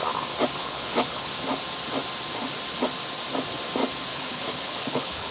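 Pen drawing short, quick strokes on a sheet of paper, about two a second, over a steady faint background hiss.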